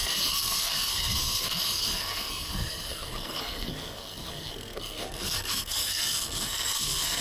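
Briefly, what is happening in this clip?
Steady hiss of wind and sea around an open boat, with rubbing and a few sharp clicks from a fishing rod and reel as a hooked fish is fought.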